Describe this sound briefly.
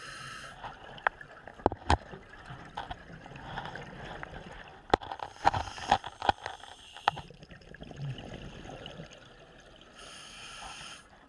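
Scuba diver breathing through a regulator underwater.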